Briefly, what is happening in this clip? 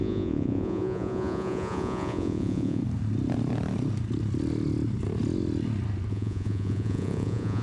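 Pit bike's single-cylinder four-stroke engine running under load, revving up and down over and over as the throttle is worked.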